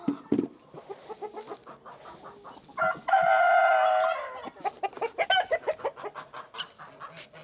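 Chickens clucking all around, with a rooster crowing once, loud and about a second and a half long, about two and a half seconds in.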